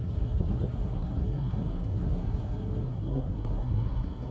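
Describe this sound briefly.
Toyota Land Cruiser FZJ80's 4.5-litre inline-six idling steadily, heard from inside the cab, with wind noise on the microphone.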